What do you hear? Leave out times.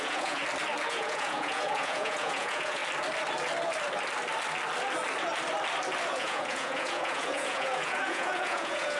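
A small congregation clapping steadily while many voices pray and call out aloud at the same time, a continuous overlapping din with no single voice leading.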